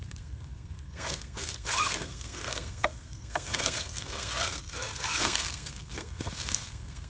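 Electric RC rock crawler's motor and gears whirring in short, irregular bursts as it crawls over rocks, with a brief rising whine a couple of times, mixed with scraping and crunching over stones and dry leaves.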